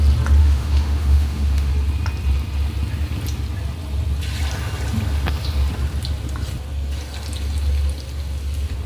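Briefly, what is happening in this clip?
Batter-coated potato pieces deep-frying in hot oil in a kadhai: steady sizzling with scattered crackles and pops, over a steady low hum.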